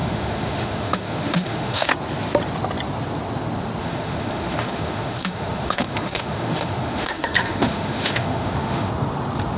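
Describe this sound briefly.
Batoning kindling: a wooden baton knocking on the spine of a knife driven into a small block of wood. The sharp knocks come in clusters of three to five.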